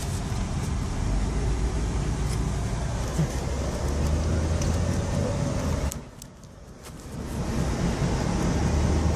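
Car driving slowly, heard from inside the cabin: a steady low engine drone with road noise, which drops away sharply for about a second and a half at around six seconds in before coming back.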